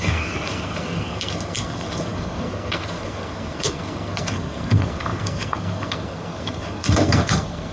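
Scattered light clicks and knocks from handling the router table's boxed fence cover, with a quick cluster of louder knocks near the end as the cover is lifted off the table. A faint steady low hum runs underneath.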